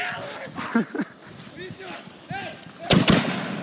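Firework mortars mounted on a canoe firing: a sharp bang about three seconds in, then a couple more in quick succession. Before the bangs, people's voices calling out.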